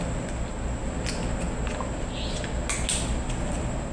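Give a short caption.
Small plastic bottle of rat poison handled and turned over in the hand, giving scattered light clicks and a few short swishes.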